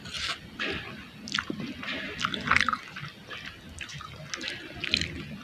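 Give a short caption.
Close-up mouth sounds of someone chewing a mouthful of noodles: an irregular run of soft wet smacks and clicks.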